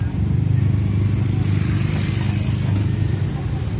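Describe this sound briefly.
A steady low motor rumble with a hum, engine-like, that runs unbroken.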